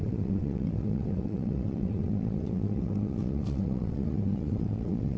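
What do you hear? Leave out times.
Steady cabin noise of a Boeing 787-9 airliner in cruise, heard from inside the cabin at a window seat: an even low rumble of airflow and engines.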